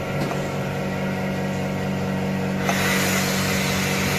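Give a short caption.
Espresso machine running.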